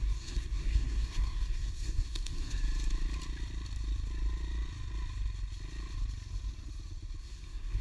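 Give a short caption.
Honda CRF110 pit bike's small four-stroke single-cylinder engine running at low speed off-road, with dry fallen leaves and sticks crunching and scraping under the tyres.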